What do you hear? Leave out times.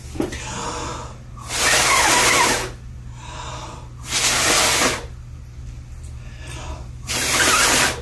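A person blowing hard across wet acrylic paint in long, breathy puffs.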